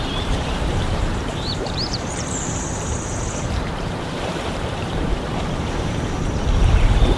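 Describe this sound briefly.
Lakeside ambience: a steady wash of outdoor noise with a bird singing several short phrases of quick descending chirps and trills.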